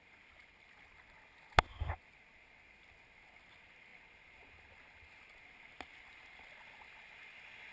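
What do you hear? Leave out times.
Rushing water of a river rapid, a steady noise that grows gradually louder as the inflatable kayak runs into the whitewater.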